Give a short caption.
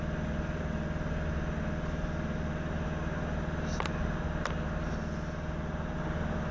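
Electric multiple unit standing at the platform, giving off a steady electrical hum with a low tone and a higher whine, dotted with short sharp clicks.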